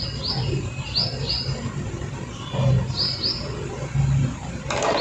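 A bird chirping faintly in the background: short high chirps in pairs, about one pair a second with a gap in the middle. A few faint low bumps come from the stones being handled.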